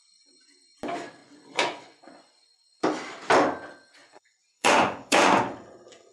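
Hammer blows on a small steel bench anvil, loud knocks in three pairs about two seconds apart, each ringing out briefly.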